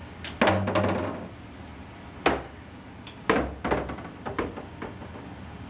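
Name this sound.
cabinet door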